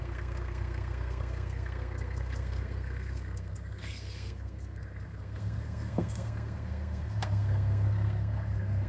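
Safari vehicle's engine running with a steady low hum, rising a little about six seconds in, with a couple of light clicks and some wind buffeting on the microphone near the end.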